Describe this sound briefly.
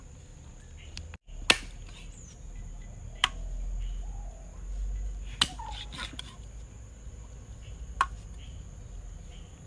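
A meat cleaver chopping raw chicken into pieces on a wooden log block.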